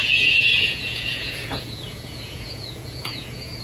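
A picture-book page being turned, a papery rustle in the first second. A few faint high chirps follow, about two-thirds of the way through.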